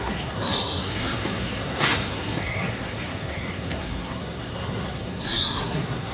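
Two short, high-pitched animal calls about five seconds apart, each dipping and then rising in pitch, over a steady outdoor background hiss. A brief knock comes between them, with a few fainter chirps.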